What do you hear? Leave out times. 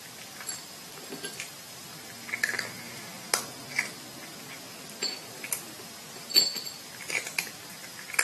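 A kitten crunching and chewing Sheba dry kibble from a plate.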